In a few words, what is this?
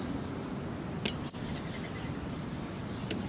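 rear-view mirror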